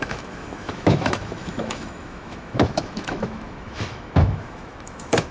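Scattered knocks and thuds of a car door and luggage being handled at an SUV. There are about five sharp hits, the heaviest about a second in and about four and a half seconds in, over a low steady background.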